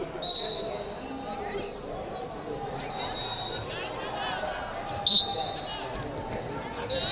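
Several short, shrill referee whistle blasts ring out across a large, echoing hall, the loudest about five seconds in, over shouting voices and chatter.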